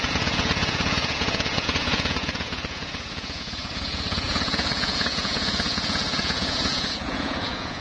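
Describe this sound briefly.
Homemade belt-driven table circular saw, powered by a single-cylinder diesel engine, ripping dry waru wood.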